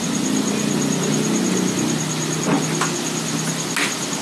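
Plastic drink bottle knocked down onto a table: a lighter knock a little past halfway and a louder, sharp one near the end, over a low steady background hum.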